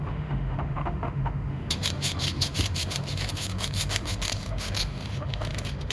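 Guinea pigs making short, soft clucking chuts as they follow for a treat. From about two seconds in there is rapid crinkly rustling.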